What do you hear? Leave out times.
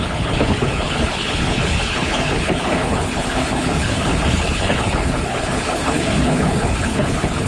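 BR Standard Class 5 4-6-0 steam locomotive 73156 running along the line, with the steady rumble and clatter of its wheels over the rails.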